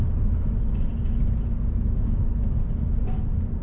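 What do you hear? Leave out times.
City bus running, heard inside the cabin near the rear: a low steady rumble with a whine that rises and falls as the bus speeds up and slows.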